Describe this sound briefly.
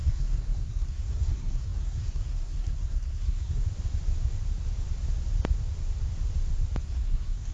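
Bosch Logixx WFT2800 washer dryer in its main wash, drum tumbling a wet duvet cover with a low, quiet rumble.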